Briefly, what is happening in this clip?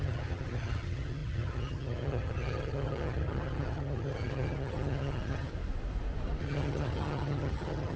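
Freight train of container cars rolling across a steel railway bridge overhead: a steady, loud rumble that goes on without a break.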